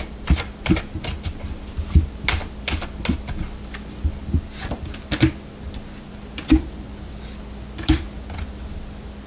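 Deck of oracle cards being shuffled by hand: irregular light clicks and slaps of the cards, with two louder knocks in the second half.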